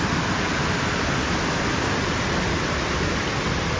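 Steady rushing of water tumbling and churning below a dam, an even, unbroken noise.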